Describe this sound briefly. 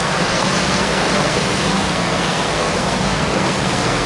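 Passing motorboats: a steady low engine drone over the rush and splash of their wakes on the water.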